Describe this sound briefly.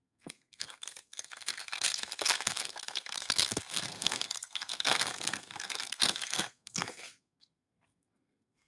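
Foil wrapper of a 2021-22 Upper Deck Ice hockey card pack being torn open and crinkled by hand.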